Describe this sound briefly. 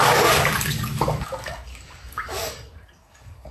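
Water sloshing and splashing in a shallow wooden tub as two dogs wade through it, over a steady low hum.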